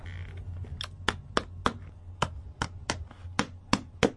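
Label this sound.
hammer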